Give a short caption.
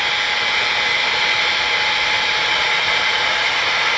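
Electric heat gun running steadily, blowing hot air to shrink heat-shrink tubing over crimped ignition-coil wire terminals: an even rush of air with a faint steady whine.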